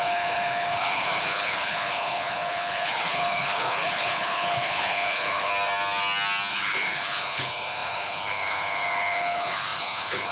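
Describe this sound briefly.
Corded WAHL Pet-Pro electric pet clipper running with a steady buzz as it shears a small dog's long coat short, a 6 mm guide comb fitted.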